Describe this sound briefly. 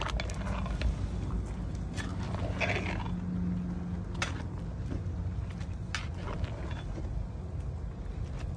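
Metal ladle knocking and scraping against a large metal cooking pot as noodles are stirred into the broth: a few sharp knocks spread out over a steady low rumble.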